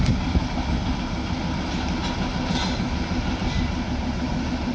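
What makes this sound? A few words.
engine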